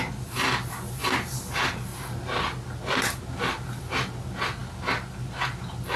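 Alpino chocolate cookie being chewed: a soft crunch about twice a second, the crunches growing fainter as the bite breaks down. The cookie's dough is dry and airy, close to a sandwich biscuit in texture.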